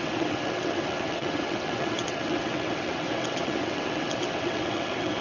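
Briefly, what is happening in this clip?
Creality 3D printer running mid-print: a steady whir from its cooling fans with the hum of the stepper motors as the print head moves.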